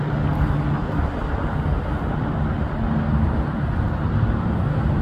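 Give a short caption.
Road traffic going by.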